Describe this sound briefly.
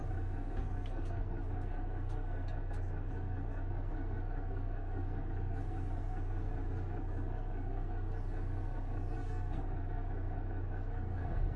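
Mercedes-Benz Citaro city bus engine running at a steady speed with a low hum.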